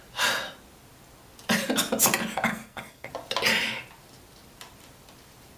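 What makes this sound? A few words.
woman gasping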